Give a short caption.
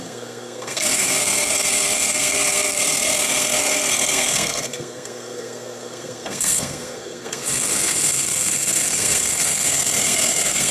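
Electric bell-knife leather skiving machine running with a steady motor hum.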